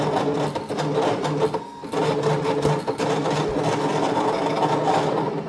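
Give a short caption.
Brother ScanNCut cutting machine cutting vinyl.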